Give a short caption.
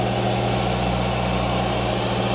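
Compact loader's engine running steadily at working revs while it collects leaves with its front collector attachment, with a wavering whine riding over the engine note.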